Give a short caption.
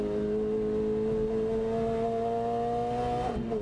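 Renault Clio RS engine heard from inside the cabin, running hard at high revs with the pitch held mostly steady.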